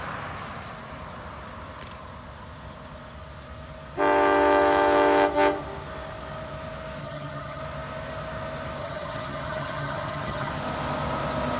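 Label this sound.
train horn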